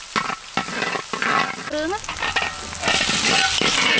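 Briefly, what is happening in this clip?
Spice paste sizzling in hot oil in a large iron wok, with a metal spatula scraping and tapping against the wok in quick, irregular strokes.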